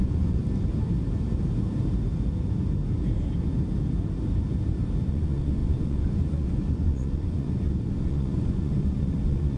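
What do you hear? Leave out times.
Cabin noise inside a Boeing 757 on final approach with flaps extended: a steady low rumble of the jet engines and rushing air, unbroken throughout.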